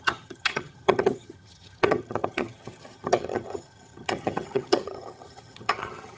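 Irregular metallic clicks and clinks of two adjustable wrenches on the nut and forcing bolt of a crankcase splitting tool, as the bolt is turned a little at a time to press motorcycle engine case halves apart.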